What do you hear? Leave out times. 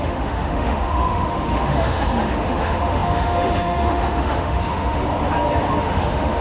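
Inside a Hamburg S-Bahn class 472 electric train running at speed: a steady rumble of wheels and running gear on the rails, with a faint thin whine held through most of it.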